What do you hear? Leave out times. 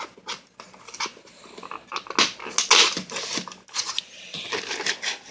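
Fingers tapping and scraping over a cardboard chocolate advent calendar.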